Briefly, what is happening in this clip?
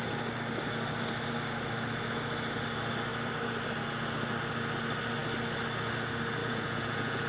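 Engine of a tracked all-terrain carrier running steadily under load as it tows an SUV through a river, with water churning around its tracks. It gets gradually louder as the vehicle comes closer.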